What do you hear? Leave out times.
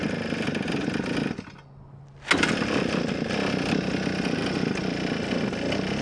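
Small engine on a reel winder running as it spools up electrified fladry polywire.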